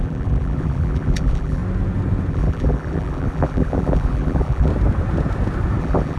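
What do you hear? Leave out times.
Car running, heard from inside the cabin: a steady low engine and road rumble with a few light clicks.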